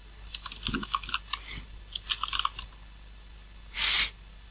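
Computer keyboard typing: a quick run of light keystrokes entering a login username and password, followed about four seconds in by a single short burst of hiss.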